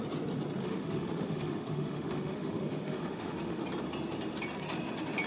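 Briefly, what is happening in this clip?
Onion leaf cutting machine running, its electric motor turning the steel roller conveyor: a steady mechanical running noise with a fine, even clatter that holds level throughout.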